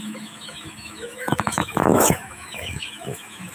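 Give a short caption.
Flock of young Sonali chicks peeping and chirping, with short calls scattered throughout.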